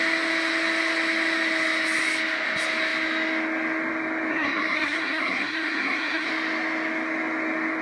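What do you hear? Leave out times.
90 mm electric ducted fan of a J-35 Draken scale jet model running up on a stand.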